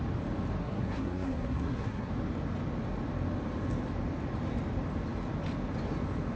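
Steady low rumble with a hiss over it: harbour background noise of distant engines and traffic carrying across the water, with a few faint ticks.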